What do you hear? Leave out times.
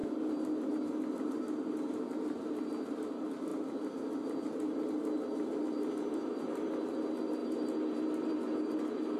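O gauge three-rail model coal train of many hopper cars running on its track: a steady rumble of metal wheels on the rails, with many small clicks.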